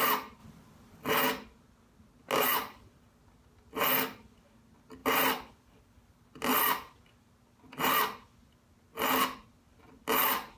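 A 4-inch extra slim triangular taper file rasping across the steel teeth of a rip-cut dovetail saw held in a wooden saw vise: about ten even, unhurried strokes, one a little over a second apart, as the teeth are sharpened gullet by gullet.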